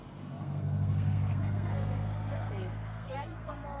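A motor engine drones low and steady, swelling to its loudest about a second in and then holding.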